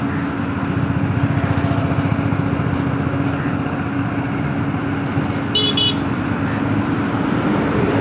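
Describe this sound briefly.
Freight train of covered steel box wagons rolling past with a steady rumble and a constant low hum.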